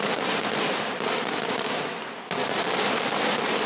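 Aerial fireworks bursting overhead in a dense, rapid barrage of bangs and crackles, with a sudden louder surge about two and a half seconds in.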